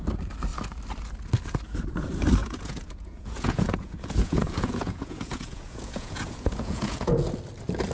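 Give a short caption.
Cardboard boxes and plastic wrap being rummaged through and shifted by hand.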